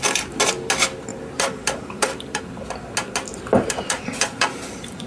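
Light, irregular taps and clinks of glassware on a table, a few with a short glassy ring, and one sharper knock about three seconds in.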